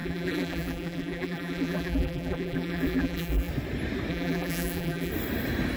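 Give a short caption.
Freight train's tank cars and boxcars rolling steadily past: a continuous rumble of steel wheels on rail with clacking over rail joints and a faint thin squeal above it.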